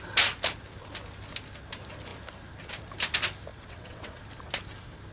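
Aluminium foil crinkling in short, irregular clicks and crackles as hands handle a seasoned fish and a lemon wedge lying on it.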